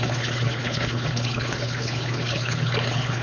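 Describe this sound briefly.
Bathroom sink faucet running steadily, its stream splashing into the basin and down the drain, over a steady low hum.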